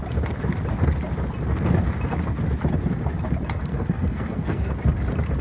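Vehicle driving slowly over a rough dirt road, heard from inside the cabin: a steady low rumble of engine and tyres, with scattered small rattles and knocks.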